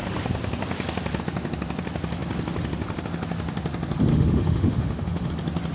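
Boat engine running steadily with a rapid low throbbing, and wind gusting on the microphone about four seconds in.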